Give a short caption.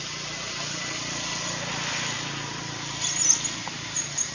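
A motor vehicle engine runs steadily, a low hum under the outdoor ambience.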